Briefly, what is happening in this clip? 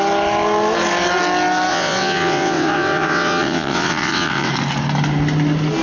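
Historic racing cars passing one after another at speed on a wet circuit. Their engines rise and fall in pitch through gear changes and lifts, over the hiss of tyre spray.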